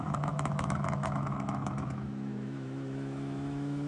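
Mitsubishi Lancer Evolution IX's turbocharged 4G63 four-cylinder on the move: the engine note drops off as the throttle lifts, with a quick run of sharp crackles, then comes back in and climbs steadily in pitch.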